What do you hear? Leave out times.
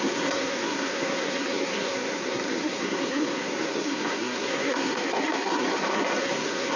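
Philips Airfryer's fan running with a steady hum.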